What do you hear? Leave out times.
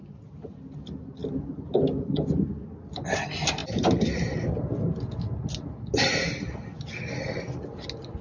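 Small metallic clicks and scrapes of pliers working a cotter pin out of a tie rod end's castle nut.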